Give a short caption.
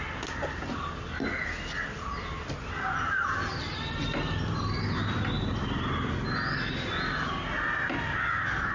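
Crows cawing over and over in a long run of calls.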